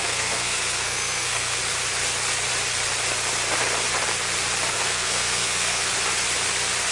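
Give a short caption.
Steady static hiss of an open radio channel between transmissions, with a low steady hum underneath.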